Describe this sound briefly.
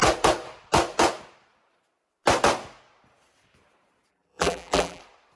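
About a dozen handgun shots, fired mostly in quick pairs.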